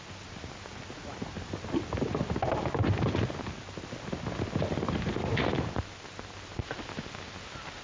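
Horses' hoofbeats on dirt as riders gallop off: a rush of irregular beats starting about two seconds in and dying away about six seconds in, over a steady hiss. A single sharp crack follows near the end.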